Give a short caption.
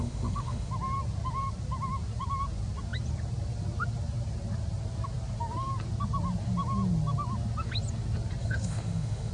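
Runs of short, repeated hoot-like animal calls that come and go.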